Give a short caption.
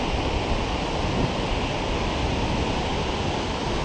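Steady rush of river water pouring over a low dam and running in rapids past the kayak.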